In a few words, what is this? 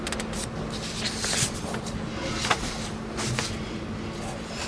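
clicks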